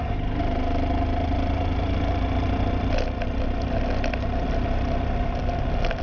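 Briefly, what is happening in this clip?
Motorcycle ridden at a steady cruising speed, its engine a steady drone under heavy wind rumble and crackling on the onboard microphone.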